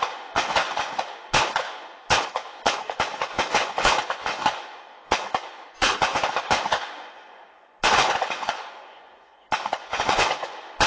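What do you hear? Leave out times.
Many pistols firing along a shooting line, among them a 9mm SIG P210: dense, irregular, often overlapping shots, each trailing off in an echo.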